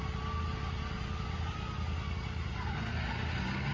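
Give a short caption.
Off-road vehicle engine running steadily, with the revs rising briefly a few times.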